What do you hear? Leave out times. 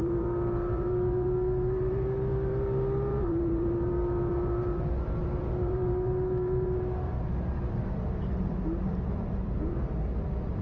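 Porsche 991.1 GT3 RS's naturally aspirated 4.0-litre flat-six heard from inside the cabin under hard acceleration.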